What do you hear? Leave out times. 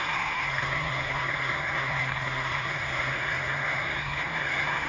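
Formula Renault single-seater's engine heard from the cockpit, running hard at high revs.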